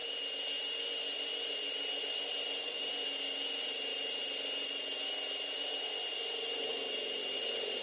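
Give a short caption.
Cordless drill boring a hole through a carbon fibre panel into a wooden board beneath.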